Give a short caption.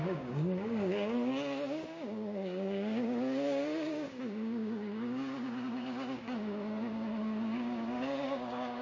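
Rally car engines revving hard up and down through the gears as cars pass one after another.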